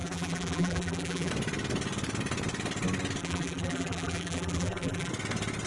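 Engine of a motorized outrigger boat (bangka) running steadily with a fast, even beat.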